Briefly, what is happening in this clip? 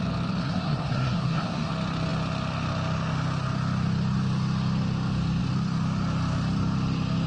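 Breeze 420 hovercraft's Honda 690 V-twin engines running steadily, heard from on board, with the lift and thrust fan's air rush and water spray over them.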